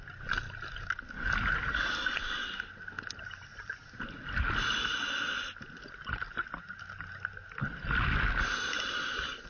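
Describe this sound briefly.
Underwater noise through a diving camera's housing: a steady high whine throughout.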